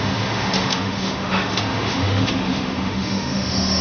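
A steady low machine-like hum in the background, with a few faint clicks scattered over it.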